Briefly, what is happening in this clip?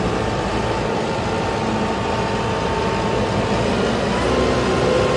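Self-loading concrete mixer's engine running steadily while its loader bucket is raised hydraulically.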